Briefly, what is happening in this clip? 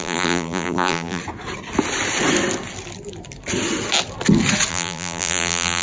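A cardboard box being opened and a ceramic mug unwrapped from bubble wrap: rustling and crinkling plastic with scraping cardboard.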